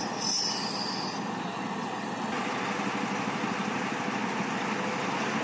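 Heavy truck moving a multi-axle low-bed trailer loaded with a tracked mobile screening plant, its diesel engine running steadily under load at low speed. Short high-pitched squeals come from the rig in the first second or so.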